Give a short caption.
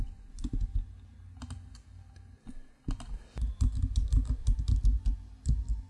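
Computer keyboard typing.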